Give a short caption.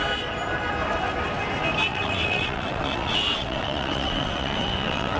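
Busy street noise: many voices, traffic running, and car horns sounding in short repeated toots.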